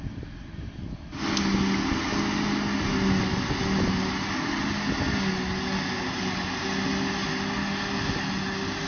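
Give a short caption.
Claas Jaguar 850 forage harvester and its tractors working in heavy grass, a steady machine hum with a held note, under strong wind buffeting on the microphone.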